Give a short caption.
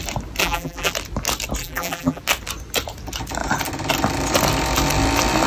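A chihuahua chewing a big marshmallow: faint, irregular mouth clicks and smacks as her jaws and tongue work at it.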